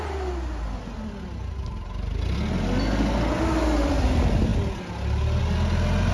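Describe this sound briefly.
Mitsubishi FGE15D forklift's engine running steadily.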